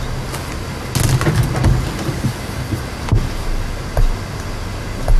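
Pen scratching along a plastic set square, then a sharp click about three seconds in as the drawing tools are put down on the desk, followed by a few softer taps.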